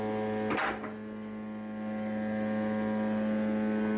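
Steady electric hum of workshop machinery, with many evenly spaced overtones, growing slightly louder after about two seconds. A short knock or rustle comes just under a second in.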